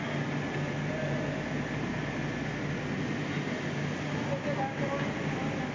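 Steady, loud din of a TMT bar rolling mill's machinery: a continuous low hum with a thin high whine over broad mechanical noise.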